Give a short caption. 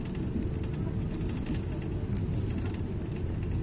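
Steady low rumble of a road vehicle driving at speed, heard from inside the cabin.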